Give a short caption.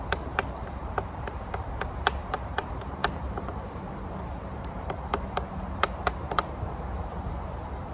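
Wooden walking stick tapping along fresh nettle stems laid on a log, flattening the stubborn nodes of the stems: runs of quick, light, sharp taps with pauses between them.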